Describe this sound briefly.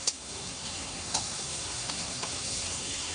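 A metal spatula scrapes and taps on a large flat griddle (tawa) as chopped onions and tomatoes are stirred and spread, over a steady sizzle.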